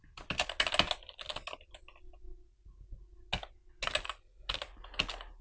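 Computer keyboard typing: two runs of quick, quiet key clicks as a password is entered and then entered again to confirm it, with a pause of about two seconds between them.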